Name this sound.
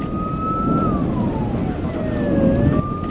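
siren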